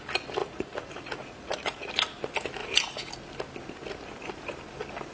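Close-miked chewing of a mouthful of abalone: a quick, irregular run of small wet clicks and smacks.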